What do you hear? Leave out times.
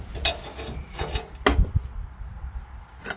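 Irregular light clinks and knocks of metal parts and tools being handled, over a low rumble.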